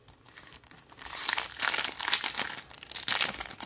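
Foil wrapper of a Topps Platinum trading card pack crinkling loudly as it is ripped open by hand, starting about a second in after a few faint clicks.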